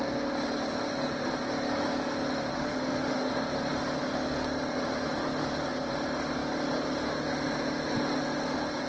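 Johnson 90 hp V4 two-stroke outboard running steadily with the boat under way, an even engine tone over the rush of the wake.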